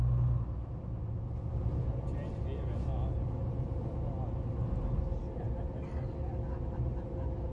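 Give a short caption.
Interior of a Bristol RELH coach under way.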